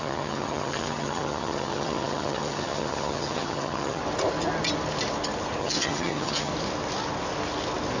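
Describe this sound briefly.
A fully involved school bus fire being hosed down, over the steady hum of fire engines pumping water. Sharp pops and cracks come from the fire every so often, and distant voices call out now and then.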